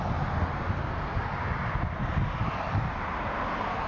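Wind rumbling on the microphone over steady road noise from passing cars, with a car passing close by near the end.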